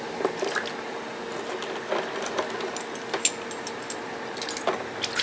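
Scattered light clicks and taps of small metal Keihin carburetor parts being handled and fitted by hand, with a couple of faint metallic pings, over a faint steady hum.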